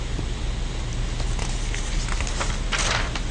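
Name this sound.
stylus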